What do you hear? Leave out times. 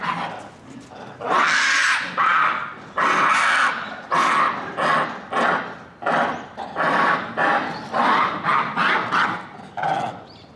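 A troop of Japanese macaques (Macaca fuscata) calling loudly.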